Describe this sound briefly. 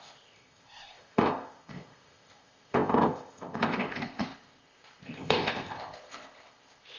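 Sheet-steel patch panel knocking and clanking against the steel sheet-metal brake as it is handled and formed by hand. It comes as a string of separate clanks, some in quick pairs, each with a brief metallic ring.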